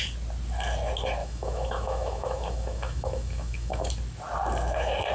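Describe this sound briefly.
Close-up chewing and biting of a chocolate-coated ice cream cone, wet mouth sounds broken by sharp crunches of the chocolate coating.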